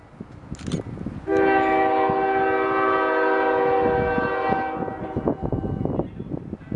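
Approaching CSX diesel locomotive's air horn sounding one long blast of about three seconds, a chord of several tones, over gusty wind noise on the microphone.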